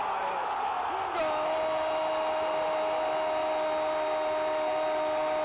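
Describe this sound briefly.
Spanish football commentator's goal call.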